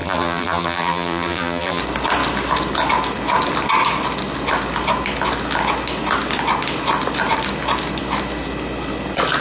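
An American bully chewing and licking at the skin of a large raw turkey leg: irregular wet smacks and clicks of jaws and tongue on the meat. The loudest smack comes about three and a half seconds in.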